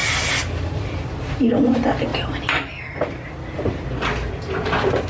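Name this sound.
aerosol spray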